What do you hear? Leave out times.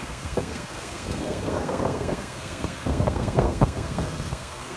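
Wind buffeting the microphone on a moving boat over the steady drone of a boat engine and rushing water.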